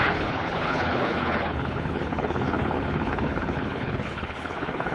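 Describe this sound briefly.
NH90 TTH Caiman helicopter flying overhead, the steady sound of its rotors and twin turboshaft engines.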